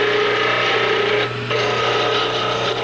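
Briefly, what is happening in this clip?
Mini wood lathe running with a hand-held turning tool cutting a spinning wooden pen blank: a steady scraping cut over the lathe motor's hum.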